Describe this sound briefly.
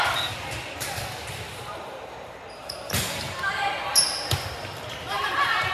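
Volleyball rally in a large gym: sharp slaps of hands on the ball, echoing in the hall, with players calling out and spectators shouting and cheering.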